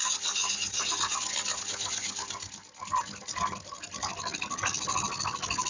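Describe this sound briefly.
Small homemade oscillating-cylinder steam engine running fast, its cylinder hissing with rapid clicks of each stroke.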